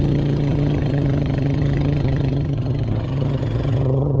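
Motorcycle engine running steadily at low speed, with a rushing hiss over it that drops away near the end.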